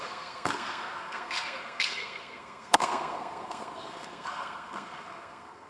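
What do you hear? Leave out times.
A few sharp knocks of a frontón ball off racquets and the court's walls, echoing in the walled court.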